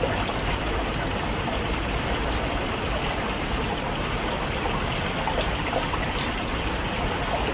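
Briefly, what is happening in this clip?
Steady outdoor nature ambience: an even, unbroken rushing noise with a constant high-pitched hiss over it, like running water or wind in leaves, and a couple of faint ticks.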